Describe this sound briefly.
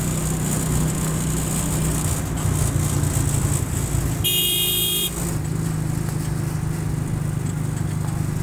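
A small engine, most likely the motorcycle carrying the camera, running steadily on the move with wind and road noise.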